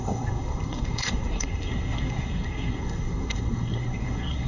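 Outdoor lakeside ambience: faint bird chirps over a steady low rumble, with one sharp click about a second in that stands out as the loudest sound.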